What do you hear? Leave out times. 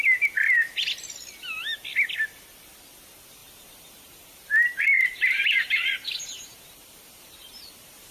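Japanese white-eye singing.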